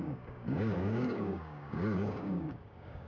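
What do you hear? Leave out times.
KTM enduro dirt bike engine revving hard under load on a rocky hill climb, its pitch rising and falling with the throttle.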